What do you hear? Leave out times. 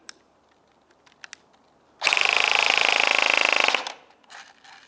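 Airsoft rifle firing rapid full-auto bursts.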